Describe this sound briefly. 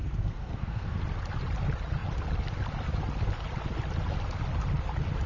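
Steady rushing and splashing of water, as from a pool's water features spilling into the pool.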